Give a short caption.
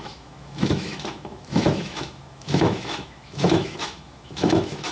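A long butcher's knife chopping beef chuck into stew-meat cubes on a plastic cutting board.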